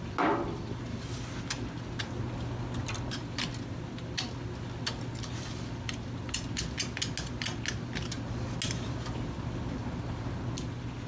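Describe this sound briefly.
A metal tool chipping and prying set plaster off an Ivocap denture flask.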